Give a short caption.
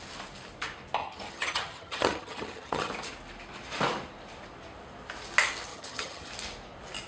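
Unboxing handling noise: a plastic bag crinkling and a cardboard box, its insert and papers being moved, in irregular rustles and light knocks.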